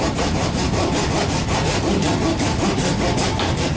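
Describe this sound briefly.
Hand saw cutting back and forth through the hard dead wood of an American hornbeam trunk, in a steady rasping stroke rhythm.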